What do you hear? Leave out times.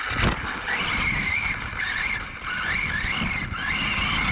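Arrma Kraton 6S RC monster truck running, heard from on board: its brushless motor and geared drivetrain whine, rising and falling in pitch with the throttle, over tyre noise on pavement and dirt.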